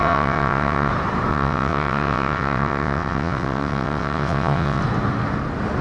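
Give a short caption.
Horns of an approaching diesel locomotive and the railroad bridge's marine warning system sounding together.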